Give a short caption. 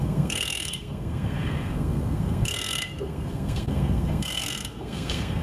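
Ratchet wrench on the crankshaft socket being worked back and forth to turn a small-block Chevy crank.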